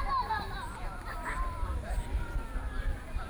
in the Visitor Center, Tourists